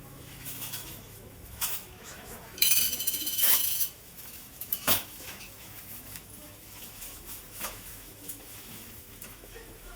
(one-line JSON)
{"title": "Severodvinsk, Russia - shop TSIRKULNY", "date": "2013-01-06 16:06:00", "description": "shop TSIRKULNY.\nМагазин \"Циркульный\", атмосфера.", "latitude": "64.55", "longitude": "39.78", "altitude": "8", "timezone": "Europe/Moscow"}